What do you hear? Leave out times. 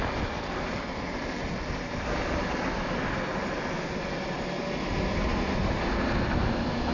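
RFN Rally Pro electric dirt bike's motor whining, its pitch rising and falling as the bike speeds up and slows, over wind rushing on the microphone that grows louder with speed.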